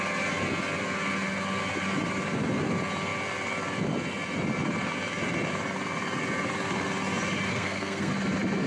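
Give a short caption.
Mosquito ultralight helicopter hovering close by, its two-stroke engine and rotor running steadily at flight power.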